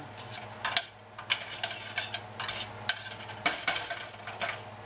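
Metal tongs stirring and clacking against a stainless steel skillet, with about a dozen irregular clicks, as garlic and butter cubes are pushed around in sizzling olive oil and bacon grease.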